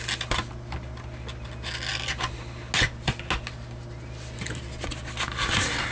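Cardboard packaging being handled: rubbing and scraping, with a few sharp knocks a little after two and a half seconds in.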